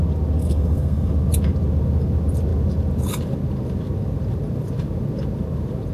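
A person chewing food close to the microphone, with a few soft clicks and crunches, over a steady low hum inside a car.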